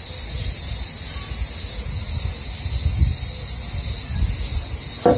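Steady, high-pitched insect chorus of crickets or cicadas. A single sharp click about five seconds in is the loudest sound.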